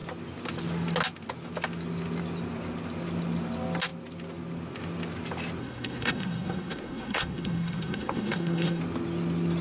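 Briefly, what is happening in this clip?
Hands working a craft at a table: handling of an apron and canvas with scattered sharp clicks and taps.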